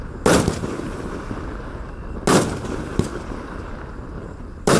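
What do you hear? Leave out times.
A 296-shot compound firework cake firing aerial shells one after another.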